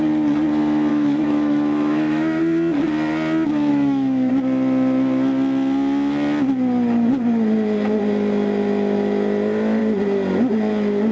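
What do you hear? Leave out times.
Wolf GB08F1 race car's engine, recorded onboard, revving hard through the gears. Its pitch climbs under acceleration, drops at each upshift and jumps between changes through the bends.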